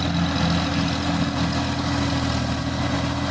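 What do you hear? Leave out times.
Sonalika DI-50 RX tractor's diesel engine running steadily under load while pulling a rotary tiller through wet mud, growing gradually louder as it comes closer.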